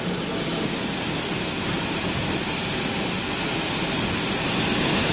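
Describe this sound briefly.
Train sound: a steady rushing noise of a standing steam locomotive that slowly grows louder.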